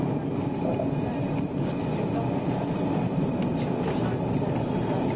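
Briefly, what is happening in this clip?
A tram running along its line, heard from inside the car: a steady rumble of wheels on rails and running gear, with a faint steady high whine and a few light clicks.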